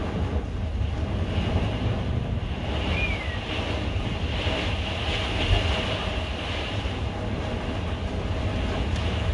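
Severe thunderstorm heard from inside a fifth-wheel camper: wind-driven heavy rain beating on the camper and gusting wind, with a steady low rumble under it.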